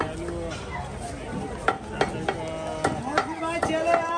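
Knife paring the skin off a whole pineapple: a string of sharp, irregular cuts and clicks as the blade slices through the rind.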